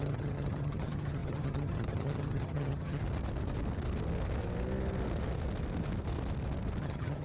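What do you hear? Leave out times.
Side-by-side UTV driven at speed, heard from inside its open cab: steady engine and drivetrain noise with wind rush.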